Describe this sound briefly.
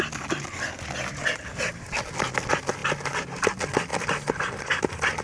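Dog digging at a gopher hole: its paws scrape the dry dirt in quick, irregular strokes, with fast panting.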